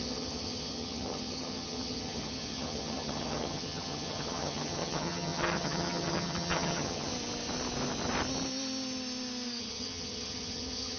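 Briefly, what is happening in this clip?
FPV drone's electric motors and propellers whining, the pitch wavering up and down as the throttle changes, over a constant high whine.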